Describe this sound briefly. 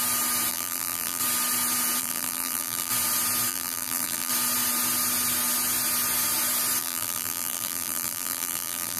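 Small electric motor running at a steady speed, spinning a pool cue shaft while its mushroomed tip edge is trimmed: an even hum with a constant low tone.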